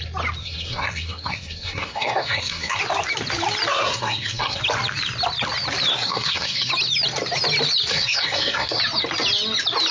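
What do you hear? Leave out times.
A flock of chickens clucking and calling as they feed, with many short calls overlapping.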